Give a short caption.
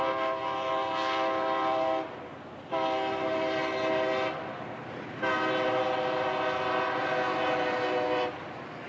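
Freight cars rolling past with a steady rumble of wheels on rail.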